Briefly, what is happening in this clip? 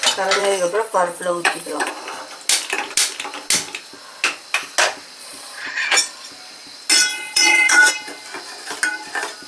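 Steel ladle stirring melting palm jaggery in a stainless-steel pot, clinking and knocking against the pot's sides at irregular moments, each knock ringing briefly.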